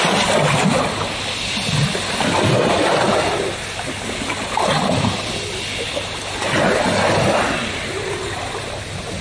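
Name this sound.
waves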